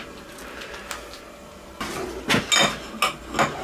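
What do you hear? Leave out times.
Steel collet spanner clinking against the collet nut of a collet block as the nut is fitted and tightened, metal on metal. A few faint handling taps come first.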